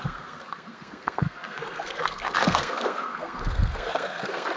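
Water of a small shallow stream sloshing and gurgling around someone wading in it, with a few small splashes and a low thump about three and a half seconds in.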